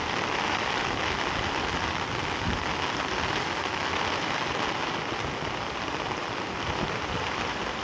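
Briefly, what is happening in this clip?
Heavy rain pouring steadily, a dense even hiss of falling water.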